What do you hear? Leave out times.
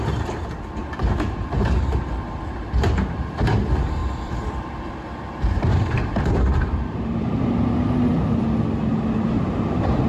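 Front-loader garbage truck with a Curotto-Can cart arm running steadily, its engine and hydraulics humming.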